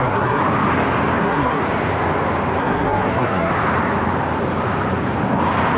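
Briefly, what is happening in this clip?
Road traffic passing close by in swells, over the drone of a Lockheed C-130 Hercules's four turboprop engines at take-off power as it rolls down the runway and lifts off.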